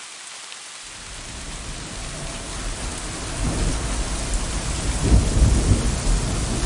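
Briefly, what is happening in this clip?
Steady rain hiss.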